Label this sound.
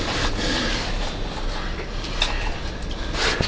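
handling noise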